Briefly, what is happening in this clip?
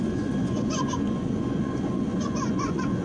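Steady low roar inside the cabin of an Airbus A380 on approach: engine and airflow noise through the fuselage, with a faint steady whine above it.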